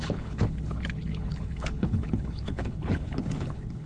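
Choppy water slapping against the hull of a small fiberglass boat, with wind rumbling on the microphone and scattered irregular knocks and clicks.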